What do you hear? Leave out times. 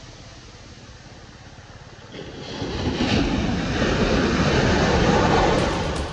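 Small waves breaking and washing up a sandy beach.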